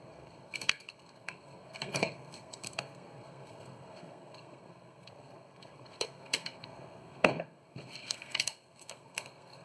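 Thin craft wire being handled and cut with pliers: scattered small clicks, taps and snaps, the sharpest snap about seven seconds in.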